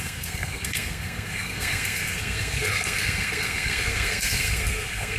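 Steady low rumble and hiss of a car driving slowly, heard from inside the cabin, with a single sharp click about half a second in.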